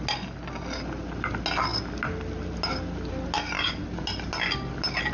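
Metal ladle clinking against a metal pot of stew as it is stirred and tofu is added: about ten sharp clinks at irregular intervals, each ringing briefly, over a low steady hum.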